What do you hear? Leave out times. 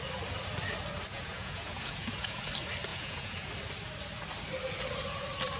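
Outdoor ambience: a steady low rumble with faint, short high-pitched bird chirps and a few soft clicks.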